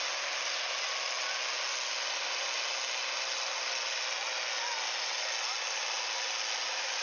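International Harvester farm tractor's diesel engine running hard and steady under full load as it pulls the weight-transfer sled down the track.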